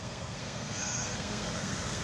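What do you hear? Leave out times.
Steady rushing background noise, like distant road traffic or wind, growing slowly louder.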